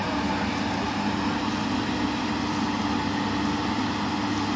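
Heavy diesel machinery running steadily: the engine of a working crawler excavator, a constant drone that holds one pitch without revving.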